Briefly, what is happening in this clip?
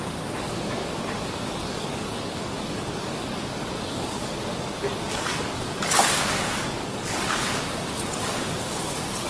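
Steady rush of water spilling over the infinity pool's edge into its overflow channel, with a few short louder moments.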